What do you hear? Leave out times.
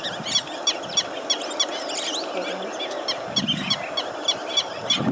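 Wild birds calling.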